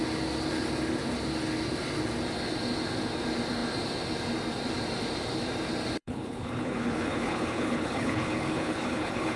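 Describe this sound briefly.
CNC boring mill spindle running a milling cutter through the steel face of a large wheel hub: a steady, continuous metal-cutting noise.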